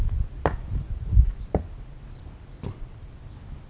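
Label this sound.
chirping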